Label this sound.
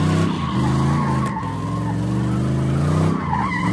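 car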